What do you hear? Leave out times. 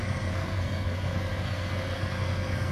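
Engine of a river cargo ferry vessel running steadily under way: a continuous low hum over the churn of its propeller wash.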